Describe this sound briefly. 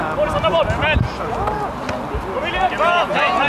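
Football players shouting to one another across the pitch.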